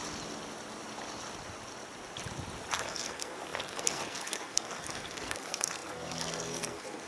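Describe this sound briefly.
Sea kayak paddles dipping and splashing with water lapping against the hull, a run of short irregular splashes over a steady wash of sea noise.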